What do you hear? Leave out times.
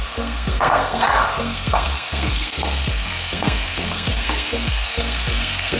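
Mashed boiled potato sizzling in hot oil with garlic-chilli paste in a nonstick pan.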